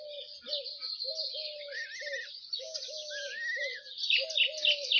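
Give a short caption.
Ducklings peeping: a steady chatter of high chirps.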